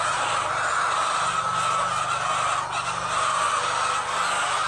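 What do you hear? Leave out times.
A large flock of chickens in a poultry shed clucking and squawking all at once: a dense, steady chorus of overlapping calls.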